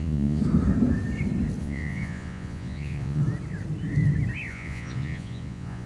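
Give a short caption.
Songbirds singing, with many short chirps and quick rising and falling notes.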